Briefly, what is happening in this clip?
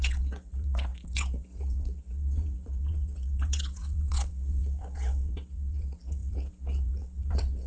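Close-miked chewing of a mouthful of pizza with the mouth closed: a steady rhythm of chews with soft crunches of crust and wet mouth clicks.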